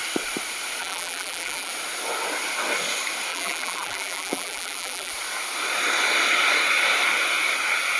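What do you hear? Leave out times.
Sea surf washing against rocks, swelling and falling in waves.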